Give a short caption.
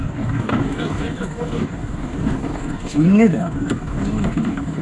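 Low, steady rumble of a small fishing boat at sea, with men's voices calling out now and then.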